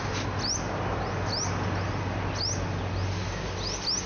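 A bird calling, a short rising chirp repeated about once a second, over a low steady hum.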